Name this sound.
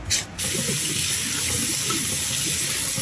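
faucet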